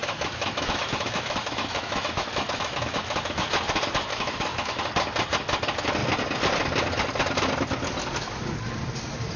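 Roller coaster train climbing a chain lift hill, the lift chain and anti-rollback ratchet clattering in rapid clicks. The clatter thins out about six and a half seconds in as the train nears the crest.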